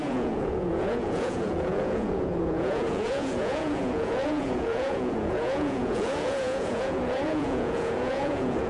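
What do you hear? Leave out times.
1974 Hesketh 308's Cosworth DFV V8 engine heard onboard at racing speed, its pitch climbing as it revs and dropping sharply at each gear change, over and over as the car accelerates and brakes.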